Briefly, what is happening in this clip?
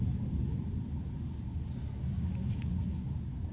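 Interior running noise of a Bombardier M5000 tram in motion: a steady low rumble from the wheels on the rails and the running gear.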